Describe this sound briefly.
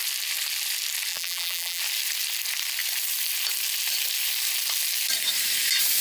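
Food sizzling as it fries in a pan, a steady hiss.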